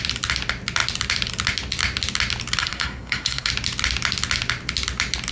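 Fast typing on a gasket-mounted Retro 66 custom mechanical keyboard with KTT Rose switches: a dense, even run of key clacks with a brief pause about three seconds in. The spacebar strokes among them are, to the builder, suffering from a case mounting point right underneath the spacebar.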